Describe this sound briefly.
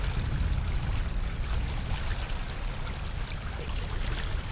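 Water rushing and splashing along the hull of a sailing yacht under way, under a loud, uneven rumble of wind on the microphone.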